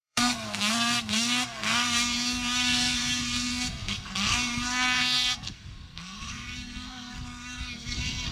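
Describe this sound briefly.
Prototype Redline snowmobile engine running hard, its pitch dipping and climbing again several times as the throttle changes.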